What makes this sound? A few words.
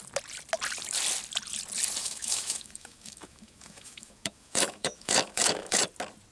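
cleaver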